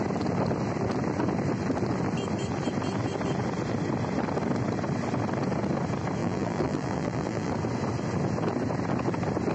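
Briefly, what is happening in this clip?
Wind rushing over the microphone of a motorcycle riding at speed, mixed with the bike's engine running; a steady, loud rush.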